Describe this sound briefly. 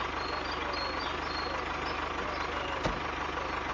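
Tractor engine sound running steadily, with a fast low putter, as a toy tractor pulls a loaded trolley.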